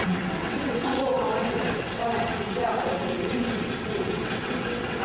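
Graphite pencil scratching across drawing paper in quick, continuous sketching strokes.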